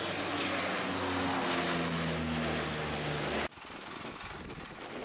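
Canadair CL-415 water bomber's twin turboprops droning loudly as it passes overhead, the propeller tones and a high whine sliding down in pitch. The drone cuts off abruptly a little after three and a half seconds, giving way to quieter outdoor background noise.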